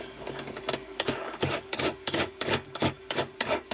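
Brass faucet mounting nut being spun up the faucet shank by hand, under a particleboard countertop: a quick run of clicks and scrapes, about three to four a second, starting about a second in.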